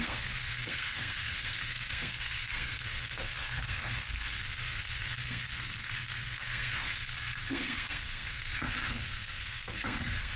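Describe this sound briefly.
Fried rice with boerewors sausage, jalapeños and onion sizzling in a hot pan while a spatula tosses and scrapes it, with frequent irregular scrapes over a steady hiss.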